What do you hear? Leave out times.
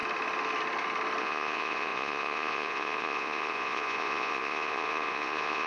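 Steady mechanical whir of a small machine running.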